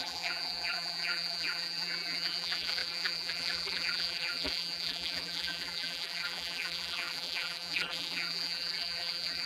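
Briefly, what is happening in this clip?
Forest insect chorus.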